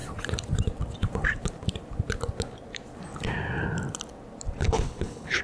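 Close-up mouth sounds into a foam-covered microphone: an irregular run of wet lip smacks and tongue clicks, several a second, with a few short breathy whispers between them.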